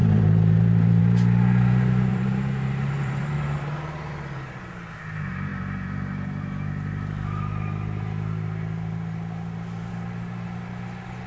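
A heavy truck passing close by: its low engine drone is loudest at the start and fades away over about five seconds, leaving a quieter, steady rumble of road traffic.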